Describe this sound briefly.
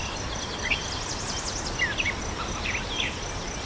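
Outdoor wetland ambience: small birds chirping with many short, sharp calls scattered throughout, over a steady high-pitched rapid trill like an insect's.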